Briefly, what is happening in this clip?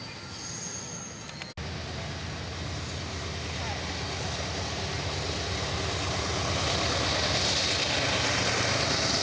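Double-stack container train rolling past, wheels and well cars clattering, with intermittent high-pitched wheel squeal.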